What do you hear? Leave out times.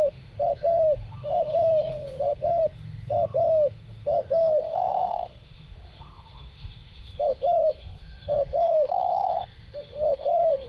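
Spotted doves cooing in repeated phrases of short, low coos.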